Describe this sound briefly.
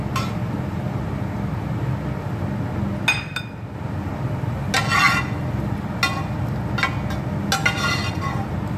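A metal spoon clinking and scraping against a glass bowl and a pot as sauce and vegetables are spooned out. A dozen or so sharp clinks come at uneven intervals.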